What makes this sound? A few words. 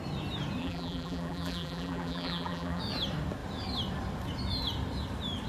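bird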